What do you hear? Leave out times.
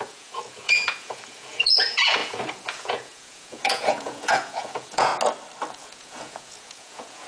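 Irregular knocks and clatters of hard objects being handled, with a few longer scraping or rustling bursts between them.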